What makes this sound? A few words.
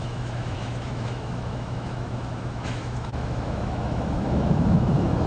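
traffic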